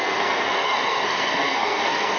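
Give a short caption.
EMU electric local train passing close by, its wheels running on the rails with steady high squealing tones over the rolling noise.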